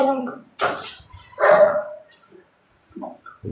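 People's voices in a small room, with a few short barks from a dog.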